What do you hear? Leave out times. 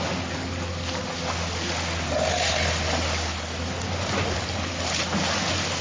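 River water splashing as elephants swim and play, over a steady low rumble.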